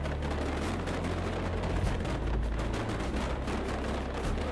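Aerial fireworks going off in a rapid, continuous barrage: dense crackling of many bursting shells over a low rumble of booms.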